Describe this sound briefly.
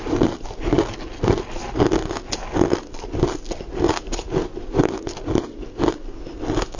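Close-miked chewing and crunching of a mouthful of food.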